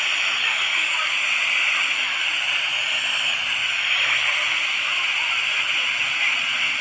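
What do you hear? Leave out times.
FM radio static from a Tecsun PL-310ET portable receiver tuned to 91.5 MHz: a steady hiss with a weak broadcast voice buried under it, the sign of a distant station received only by tropospheric ducting.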